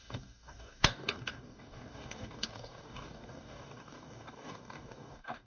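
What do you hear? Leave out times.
Knocks, clicks and rubbing from the wooden fittings of a camper-van kitchen being handled, including a wooden cover board being laid over a two-burner gas stove.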